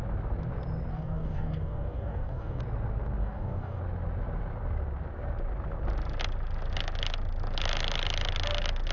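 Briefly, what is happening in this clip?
Bus interior: a steady, low engine rumble from on board a double-decker bus moving in traffic.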